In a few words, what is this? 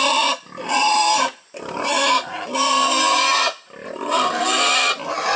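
animal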